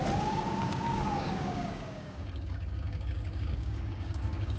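A siren wailing, its pitch slowly rising and falling. About two seconds in it gives way to the low, steady running of an old car's engine.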